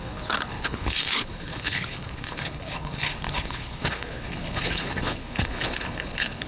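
Footsteps and scuffs on an asphalt-shingle roof, mixed with clothing rubbing against a handheld camera: scattered clicks and rustles, with a louder rustle about a second in and a low knock later.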